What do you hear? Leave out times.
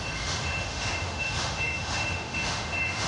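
Long freight train of enclosed autorack cars rolling past.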